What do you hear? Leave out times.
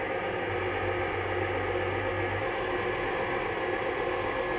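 Steady mechanical hum as a Millhouse River Studio O-gauge model turntable rotates its bridge, carrying a model diesel locomotive.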